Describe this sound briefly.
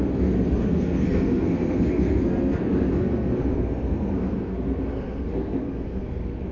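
Tokyo Metro Tozai Line train with permanent-magnet synchronous motors running underground, heard from inside the car: steady rumbling rolling noise.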